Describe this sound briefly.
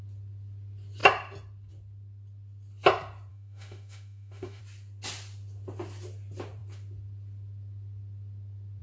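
Kitchen knife chopping green pepper and courgette on a wooden chopping board.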